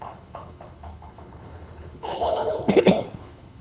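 A toddler's loud, shrill squeal lasting about a second, starting a little past halfway, after a few faint short sounds of play.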